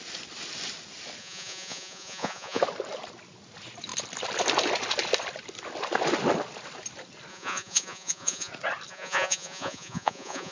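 A dog splashing through water at a pond's edge, with a loud run of splashing about four seconds in, then crackling and rustling as it scrambles out through grass and brush.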